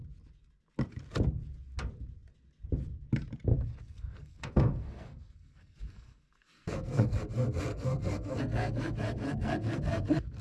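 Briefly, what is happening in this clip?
Corded circular saw cutting through thick rough-cut lumber, its pitch sagging under load.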